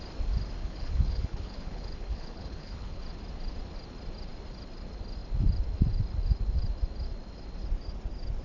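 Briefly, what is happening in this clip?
Field insects, crickets among them, chirping and trilling without a break: one steady high trill and a fast, evenly pulsed chirp.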